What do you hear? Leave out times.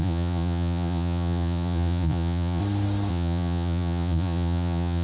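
Steady low electrical mains hum, with about seven faint scattered clicks as a soldering iron tip and tweezers touch a mobile phone circuit board while a speaker wire is soldered on.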